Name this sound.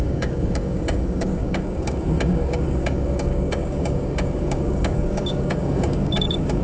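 turn signal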